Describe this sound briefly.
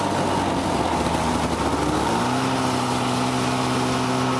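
Snowmobile engine running along a snowy trail.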